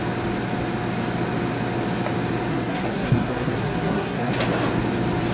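Steady background hum of the room, with one faint low thump about three seconds in.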